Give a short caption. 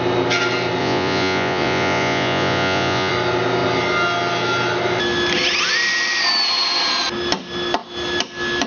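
Power tools working timber.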